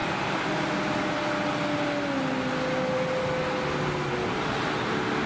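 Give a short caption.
Claas Jaguar 860 self-propelled forage harvester chopping grass for silage, a loud steady machine drone, with the tractor pulling the trailer running alongside.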